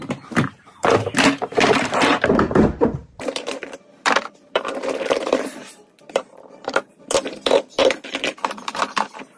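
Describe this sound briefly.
Irregular clicks, clacks and rustles of makeup being handled: compacts, palettes and tubes picked up, knocked together and set down in clear acrylic drawers.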